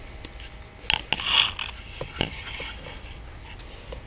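Black electrical tape being handled and pulled off its roll on a truck's wiring harness: a sharp click about a second in, then a short ripping sound, with a few lighter clicks afterwards.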